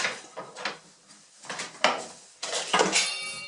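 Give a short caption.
Tools and wood pieces handled on a wooden workbench. First come faint scratches and light taps.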